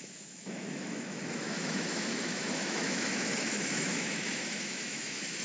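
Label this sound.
noise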